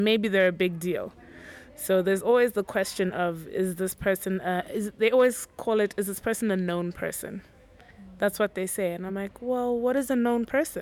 Latitude, Leopards Ln, Lusaka, Zambia - Leelee Ngwenya contributing to Wiki Women Zambia
we are in the outskirts of Lusaka, in one of these surprising villas with leafy surrounding garden… this place called “Latitude” serves a gallery, events place, hotel… here, we caught up with another woman writer who contributed to the WikiWomenZambia project, Puthumile Ngwenya aka Leelee. In our conversation, Leelee shares details about her motivation to participate in the project and what the experience has meant for her as a woman media professional in the country…
the entire interview is archived here:
11 December, 11:15